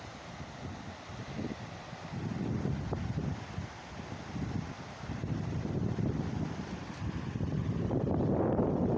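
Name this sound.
wind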